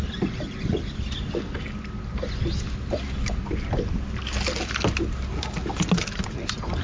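Small boat on the water: water lapping and knocking against the hull over a steady low rumble, with scattered clicks and knocks that grow busier in the second half and one sharper knock about five and a half seconds in.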